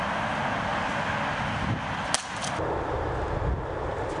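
Steady highway traffic noise, with two sharp knocks, one about halfway through and a louder one near the end: a brick dropped onto an iPod lying on another brick.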